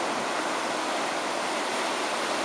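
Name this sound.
ocean surf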